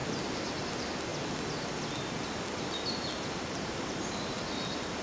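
Steady outdoor rushing noise, with faint, brief high bird chirps scattered through the middle.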